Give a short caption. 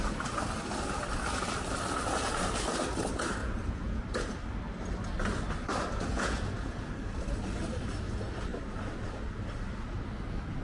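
City street traffic: a low steady rumble.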